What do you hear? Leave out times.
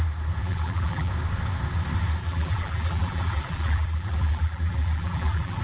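Car driving at steady speed, heard from inside the cabin: a continuous low drone of engine and road noise with tyre hiss over it.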